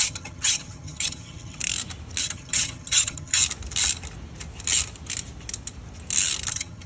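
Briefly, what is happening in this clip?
Hand ratchet with an extension and spark plug socket clicking in quick runs as it is swung back and forth, loosening the spark plugs. There are short pauses between runs.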